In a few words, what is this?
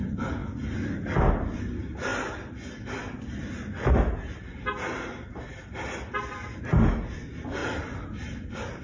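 breathing and dumbbell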